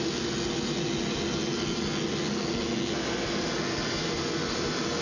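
Logosol CH3 multi-head planer moulder running steadily as a board is fed through and machined into tongue-and-groove: an even machine hum with a wide hiss of cutting and dust extraction.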